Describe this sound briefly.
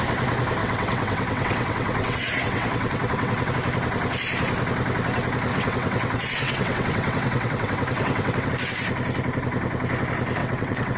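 A construction machine's engine runs steadily.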